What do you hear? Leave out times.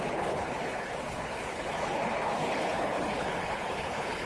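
AC Duronto Express overtaking on the adjacent track: its locomotive horn sounds one long blast that cuts off abruptly.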